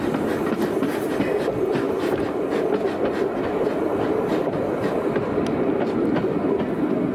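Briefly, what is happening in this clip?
A riding train's wheels clattering over rail joints and points, with a steady rumble and many small clicks, heard from an open carriage hauled by the replica of Stephenson's Rocket.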